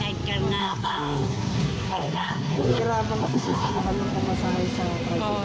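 People talking over the steady low running of a motor vehicle engine close by in street traffic.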